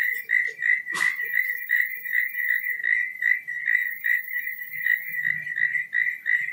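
Crickets chirping in a steady rhythm, a high pulsing trill repeating several times a second. There is a short sharp click about a second in.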